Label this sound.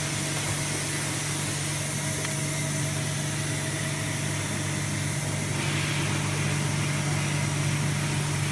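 machining center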